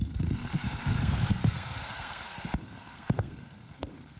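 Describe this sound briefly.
Fireworks.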